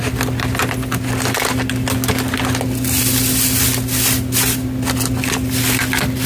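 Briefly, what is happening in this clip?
Shredded crinkle-paper filler rustling and plastic toiletry bottles and packages clicking and tapping as they are lifted and set back in a plastic basket: a scatter of light crackles and taps.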